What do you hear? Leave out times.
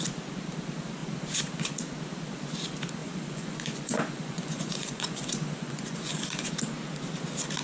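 Pokémon trading cards being flipped one at a time off a hand-held stack.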